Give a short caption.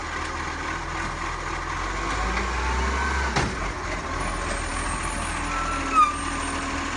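Iveco side-loader garbage truck's diesel engine running steadily while its hydraulic side arm lifts and empties wheelie bins.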